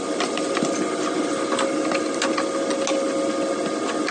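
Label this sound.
hand rolling food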